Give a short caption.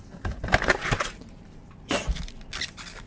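Foil-wrapped trading-card packs being pulled out of a cardboard box and handled: scattered crinkling and scraping of wrappers against cardboard.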